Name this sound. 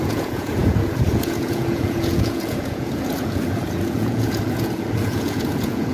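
wind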